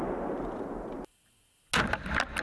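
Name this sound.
explosion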